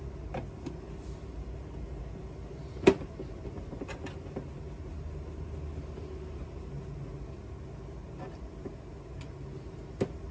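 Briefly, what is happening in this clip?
Scattered sharp clicks and taps of a screwdriver working at the plastic casing of a Canon inkjet printer.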